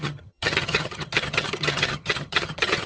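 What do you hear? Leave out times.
Manual typewriter keys clacking in fast runs of strikes, broken by short pauses.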